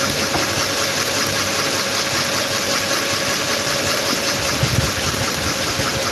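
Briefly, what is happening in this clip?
Several electric table and pedestal fans running together: a steady rush of air with a faint motor hum, broken by a few sharp clicks.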